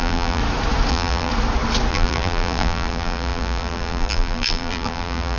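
Great spotted woodpeckers giving a few faint, short, sharp squeaky calls over a low background hum, a pair about one and a half seconds in and a few more near the end.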